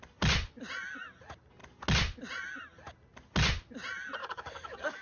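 Three loud thuds about a second and a half apart, with voices in between.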